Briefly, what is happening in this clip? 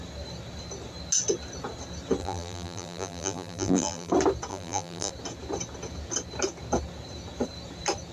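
A hand screwdriver driving screws into a metal light-fixture mounting plate: irregular small metallic clicks and ticks, sometimes in quick runs.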